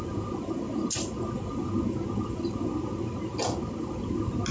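Steady low road and engine rumble inside the cabin of a moving car, with a few sharp clicks or taps, the loudest about a second in.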